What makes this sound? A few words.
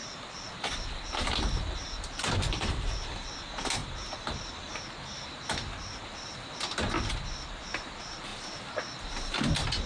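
palm fronds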